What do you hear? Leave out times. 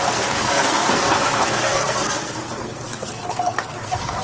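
Water pouring from a 5-gallon plastic bucket into a band saw's coolant tank, filling it to dilute water-soluble cutting fluid.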